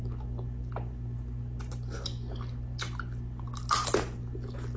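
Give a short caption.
Close-up chewing and wet mouth smacks of a person eating a sauce-drenched seafood boil.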